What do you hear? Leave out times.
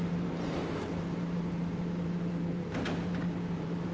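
Diesel engine of a Komatsu PC450 long-reach demolition excavator running steadily under load, with a handful of sharp metallic clanks and crunches as its demolition attachment tears at the steel roof structure.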